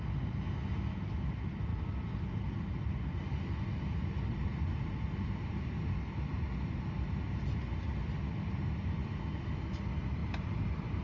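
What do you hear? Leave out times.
Steady low rumble of an airliner cabin parked at the gate, the hum of its ventilation and engines.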